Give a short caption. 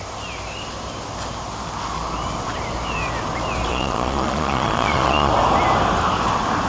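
Small birds chirping in short scattered calls.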